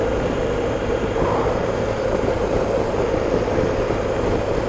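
Steady wind rush and engine drone from a BMW R 1250 GS Adventure's boxer twin at a constant cruising speed, recorded on board.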